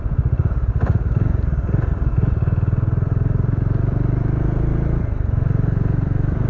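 Motorcycle engine running under way, over a steady rush of road and wind noise. The engine note dips briefly about four and a half seconds in, then picks up again.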